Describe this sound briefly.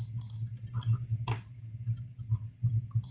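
Computer mouse clicking: several separate sharp clicks spread out, over a steady low hum.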